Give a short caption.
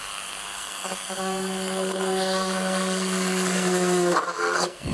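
Small electric drill with a 2 mm bit boring holes in a plastic RC car body.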